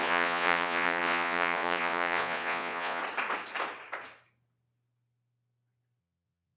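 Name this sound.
applause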